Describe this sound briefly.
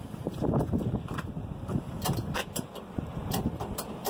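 A ratchet strap's ratchet being worked.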